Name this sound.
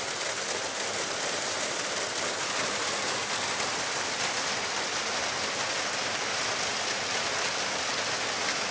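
debris flow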